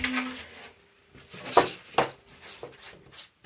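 Tissue paper rustling as it is handled and smoothed out on a desk, with a run of sharp knocks and taps from things being moved, the two loudest close together about one and a half seconds in.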